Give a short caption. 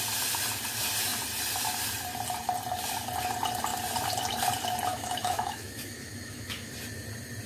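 Water pouring in a steady stream from a kettle into a stainless steel pot, filling it over toasted spices.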